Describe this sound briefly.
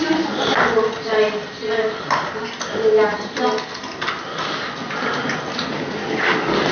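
Indistinct voices of people talking.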